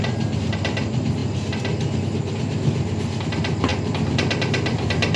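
Motorised AWI tobacco-slicing machine running: a steady motor hum under a fast, even ticking clatter of the cutter, which fades in the middle and comes back strongly about four and a half seconds in.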